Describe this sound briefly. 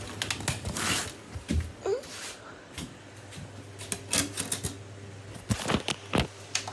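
Plastic DVD case and disc being handled and loaded into a Blu-ray player: scattered clicks, taps and knocks.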